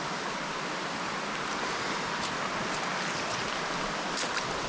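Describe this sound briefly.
Shallow, rocky mountain creek running with a steady rushing sound.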